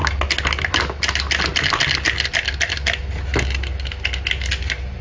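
A quick, irregular flurry of light plastic clicks and rattles from a plastic toy BB pistol and its plastic bag being handled. The clicks thin out about four seconds in.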